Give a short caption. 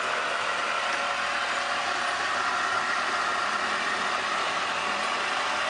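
Small outboard motor running steadily.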